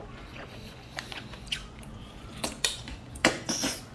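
Close-up eating sounds: soft wet chewing and lip smacks of saucy shellfish meat, with a handful of short sharp clicks spread irregularly through it.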